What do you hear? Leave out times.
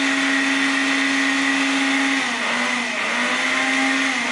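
Homemade plastic-bottle vacuum cleaner's electric motor switching on and running with a high whine while it sucks up scattered seeds. Its pitch wavers up and down throughout.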